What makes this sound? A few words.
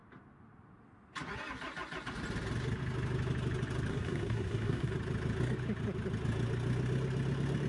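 van engine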